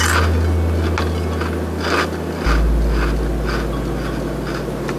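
A person chewing a mouthful of crunchy cornmeal onion-ring snacks (Andy Capp's Beer Battered Onion Rings), a crunch every half second or so, with a couple of sharper clicks. A steady low hum sits underneath.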